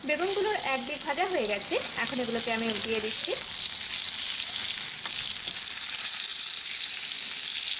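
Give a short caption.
Whole slit eggplants, rubbed with salt and turmeric, sizzling as they fry in mustard oil in a nonstick pan. The sizzle is loud and steady.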